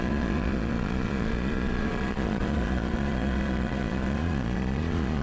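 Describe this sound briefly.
ATV engine running steadily at low speed while crawling along a rough woods trail.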